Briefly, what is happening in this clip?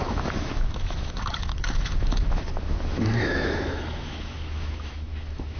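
A man's short wordless vocal sounds, grunts or hums that fall in pitch.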